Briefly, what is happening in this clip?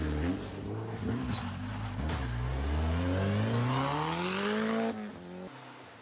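Caze Subaru off-road rally car engine under hard acceleration, the revs dropping and climbing again several times.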